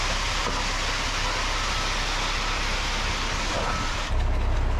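Ready-mix concrete truck discharging: the engine runs under a steady rushing hiss of wet concrete sliding down the steel chute. The hiss stops about four seconds in, and the engine then sounds louder.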